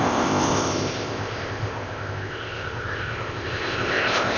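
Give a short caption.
Airliners coming in to land pass low overhead one after another, about four passes. Each engine noise swells to a peak and fades, with a whine that falls in pitch as the plane goes by.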